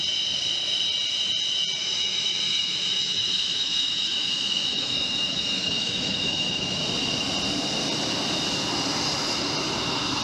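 Twin Klimov RD-33 turbofan engines of a MiG-29UB jet fighter running at taxi power: a steady, high, several-toned whine over the noise of the exhaust. The exhaust rumble swells in the second half as the jet turns side-on and rolls past.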